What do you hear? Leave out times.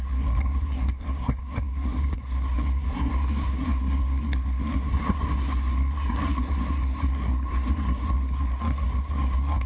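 Steady, loud low rumble of wind and road vibration, muffled by the sealed waterproof housing of a GoPro camera mounted on a road bike riding at race speed on wet pavement.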